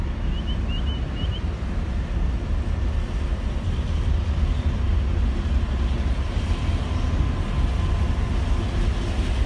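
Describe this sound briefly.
Diesel locomotives hauling a cement freight train as it approaches, a steady low engine rumble growing slowly louder.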